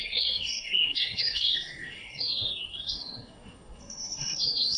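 Birds chirping in quick, high-pitched twittering notes: a dense run of calls through the first three seconds, a short lull, then more chirping starting near the end.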